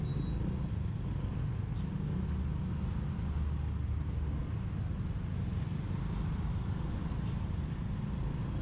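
Motorcycle running under way, its engine mixed with steady low wind rumble on the camera's built-in microphone, at an even level throughout.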